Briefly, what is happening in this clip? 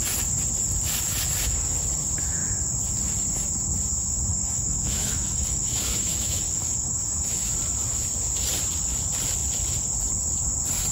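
Steady high-pitched insect chorus of crickets or similar insects, with faint crackles of hens scratching in dry leaf litter.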